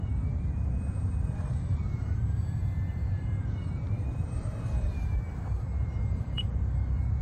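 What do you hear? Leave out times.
UMX Air Tractor micro RC plane's electric motor and three-bladed propeller whining faintly, the pitch sliding up and down as the plane flies past and turns, over a steady low rumble.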